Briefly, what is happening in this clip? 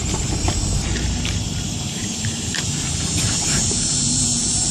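Insects trilling steadily at a high pitch over a low rumble on the microphone, with a few sharp clicks from a spinning rod and reel being handled.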